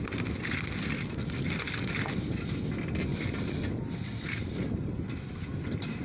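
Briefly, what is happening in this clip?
Wind rumbling on the microphone of a phone carried on a moving bicycle, with light rattling clicks.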